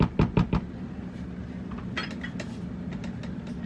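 A spoon stirring thick stew in a stainless steel Instant Pot inner pot: a quick run of scrapes and knocks, about six a second, that stops about a second in. A steady low hum carries on underneath.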